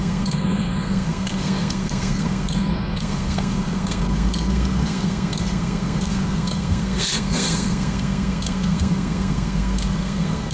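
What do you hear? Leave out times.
Typing on a computer keyboard: a lone keystroke.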